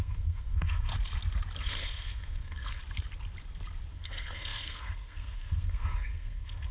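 Water splashing and sloshing against a boat's side as a hooked redfish thrashes at the surface, with two splashes a few seconds apart over a steady low rumble. A sharp knock comes about a second in.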